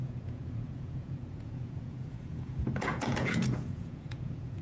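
A quick cluster of sharp metallic clicks and clacks from a pair of lever-action wire strippers being handled and worked, about two and a half seconds in, over a steady low hum.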